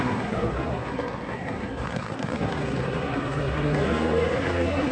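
Pit bike engine running while ridden around a dirt track, eased off at first, then revving back up with its pitch rising over a couple of seconds before levelling off near the end.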